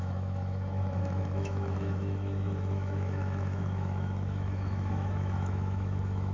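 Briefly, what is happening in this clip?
Cormidi C1500 tracked mini skid steer's engine running steadily as the machine drives a large hardwood log in its grapple over to a dump trailer.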